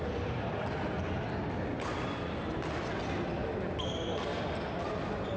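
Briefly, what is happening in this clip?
Badminton rackets striking a shuttlecock in a series of sharp hits during a doubles rally, with brief shoe squeaks on the court floor, in a large echoing sports hall full of other players' voices.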